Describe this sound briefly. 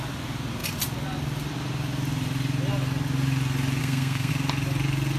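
Street traffic.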